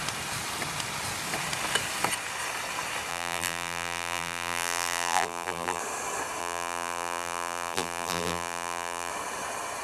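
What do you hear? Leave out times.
Beef frying in hot oil in a small camping pot on a gas-canister stove: a steady sizzle with the clicks and scrapes of a utensil stirring against the metal.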